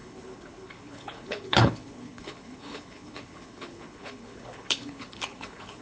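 Close-miked eating by hand: fingers working rice on a plate, then chewing a mouthful of rice and crispy fried anchovies, with many small wet clicks and crunches. A single louder knock comes about one and a half seconds in.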